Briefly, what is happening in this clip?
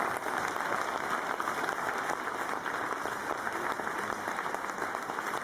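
Large audience applauding: dense, steady clapping.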